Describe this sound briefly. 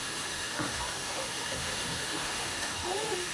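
Handheld shower head spraying water onto a wet Alaskan malamute's thick coat in a bathtub while it is rinsed, a steady hiss of running water.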